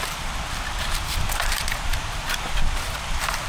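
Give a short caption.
Dry palm fronds crackling and snapping as they are handled and pushed into a pit, with several sharp crunches.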